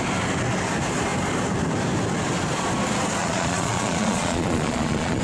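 Racing snowmobiles running at speed around an ice oval, a dense steady engine and track noise. The high-pitched part eases about four and a half seconds in.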